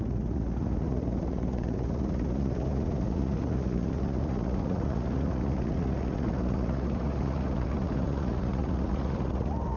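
Helicopter running steadily, heard from beside its open door. About nine and a half seconds in, a rush of wind rises and takes over as the jumpers fall away from the helicopter into freefall.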